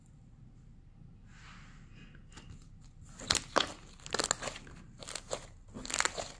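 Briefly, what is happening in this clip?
Stretchy green slime squeezed and kneaded in the hands, making sticky crackling, popping clicks in quick runs.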